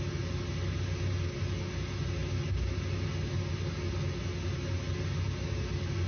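Steady low-pitched rumble of a recorded test noise with a faint hum over it, and a brief louder thump about two and a half seconds in.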